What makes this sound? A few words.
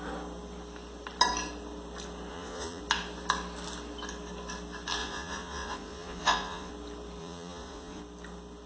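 cutlery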